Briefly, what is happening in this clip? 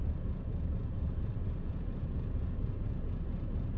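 A vehicle driving along a road, heard from on board.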